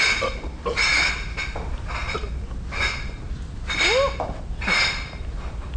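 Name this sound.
footsteps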